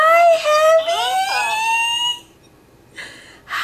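A high-pitched voice squealing in a long, unbroken call that rises in pitch, then stops; a second squeal starts just before the end.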